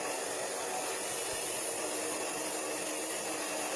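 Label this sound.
hair dryer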